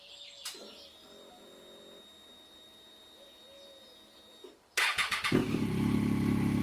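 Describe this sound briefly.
Triumph Street Triple's inline-three engine, breathing through homemade stainless steel exhaust cans with their baffles removed.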